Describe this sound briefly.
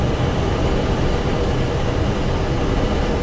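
Steady loud cockpit noise of an Airbus A320 on final approach in landing configuration: a rush of airflow with engine hum and a few steady tones.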